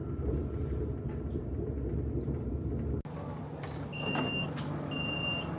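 Low steady rumble of a metro train. After a sudden cut, a quieter rumble with a few clicks and a run of short high beeps about once a second, the door-closing warning of a metro train.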